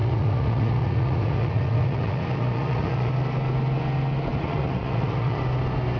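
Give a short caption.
Snowmobile engine running under way, heard from the rider's seat: loud and steady.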